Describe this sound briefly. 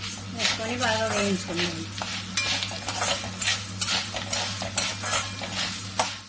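Metal spatula stirring and scraping coriander seeds, chana dal and urad dal around a metal kadai in a little hot oil: quick, irregular scrapes with the seeds rattling against the pan over a light sizzle as they roast.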